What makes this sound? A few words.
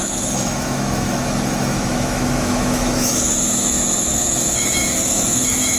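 truck engine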